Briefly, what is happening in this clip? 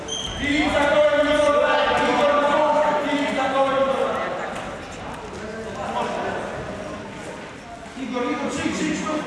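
Handball game in a large sports hall: players shouting to each other while the ball bounces on the court.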